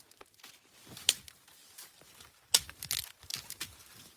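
Dry branches and twigs snapping and crackling as they are broken and handled by hand, with two sharp snaps: one about a second in, and a louder one just after halfway.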